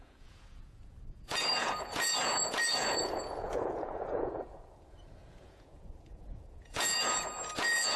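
Glock 9mm pistol fired six times at steel plates, in two quick strings of three with about four seconds between them, starting about one and a half seconds in. Each shot is followed by the clang of a struck steel plate ringing on.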